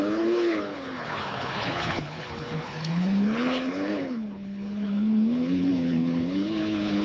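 Porsche 996 GT3 rally car's flat-six engine revving hard, the revs rising and falling twice as it slides through the corner and climbing again near the end, with the tyres scrabbling on the muddy loose surface.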